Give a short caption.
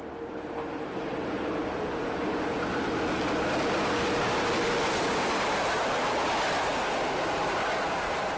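A PKP class SP32 diesel locomotive and its train approach and pass.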